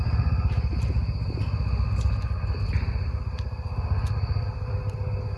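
Steady high trill of night insects, likely crickets, over a constant low rumble on the microphone, with a few faint ticks.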